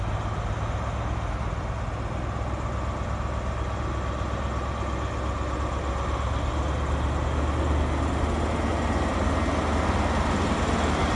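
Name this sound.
diesel locomotive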